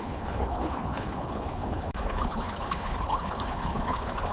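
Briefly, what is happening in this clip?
Water trickling and splashing from a carved stone mask fountain spout, a steady patter of small splashes.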